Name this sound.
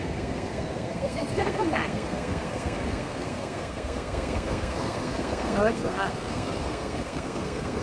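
ocean surf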